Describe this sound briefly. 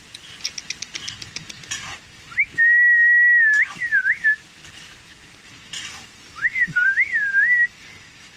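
A person whistling to a puppy: short phrases of clear notes, some held steady and some sliding up and down. Quick runs of clicking sounds come before and between the whistles.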